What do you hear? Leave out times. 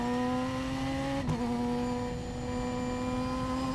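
Open-wheel single-seater race car's engine under hard load, its high note slowly climbing.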